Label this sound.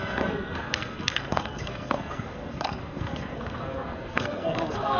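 voices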